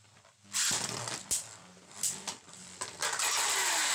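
Beyblade Burst spinning tops in a plastic stadium: sharp clattering knocks from about a second in, then from about three seconds in a loud steady whirring rattle. This is a top spinning against the plastic in the stadium's pocket: Bushin Ashura has knocked itself out.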